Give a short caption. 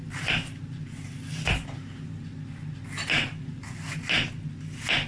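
Kitchen knife chopping peeled apples into small cubes on a wooden cutting board.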